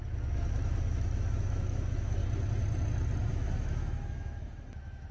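Narrow-gauge diesel locomotive's engine running as it moves along the track. The deep drone builds over the first few seconds, then fades as the locomotive draws away, with a faint high whine over it.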